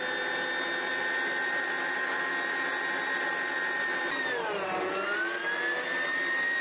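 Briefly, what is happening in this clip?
Electric meat grinder running as sprouted wheat is forced through it, a steady motor whine.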